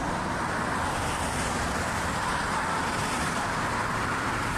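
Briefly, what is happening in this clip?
Road traffic on a multi-lane street: a steady noise of car tyres and engines that swells as cars drive past.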